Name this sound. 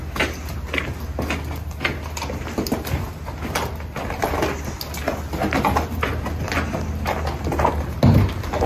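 horse hooves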